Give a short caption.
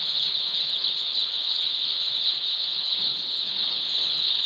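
Thousands of day-old chicks peeping all at once, a dense, steady, high-pitched chorus of cheeps.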